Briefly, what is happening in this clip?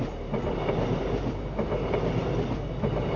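TransPennine Express Class 68 diesel-hauled train passing close by at speed, its coaches running over the rails.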